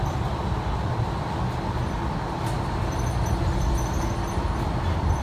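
Cabin noise of a New Flyer XDE60 Xcelsior diesel-electric hybrid articulated bus: a steady, loud low running noise with light rattles, and a faint steady hum joining about halfway through.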